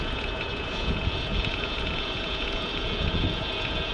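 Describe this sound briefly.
Riding noise from a bike-mounted camera: wind rumbling on the microphone.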